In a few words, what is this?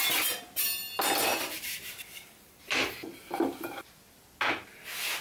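scraper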